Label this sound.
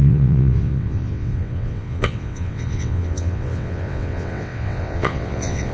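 click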